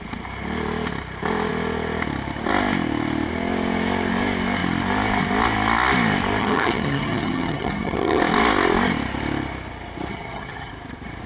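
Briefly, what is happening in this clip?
ATV engine revving up and down as it is ridden hard over a rough dirt trail, its pitch rising and falling again and again. The machine rattles and knocks over the bumps.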